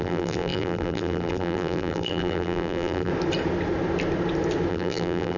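Close-up chewing and wet mouth clicks while eating a soft, fluffy egg bite, over a steady low background hum. One sharper click stands out about one and a half seconds in.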